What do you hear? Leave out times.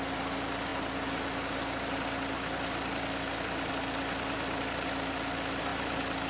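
New Holland Ghazi tractor's diesel engine running steadily, turning a shaft and belt pulleys that drive two tubewell pumps.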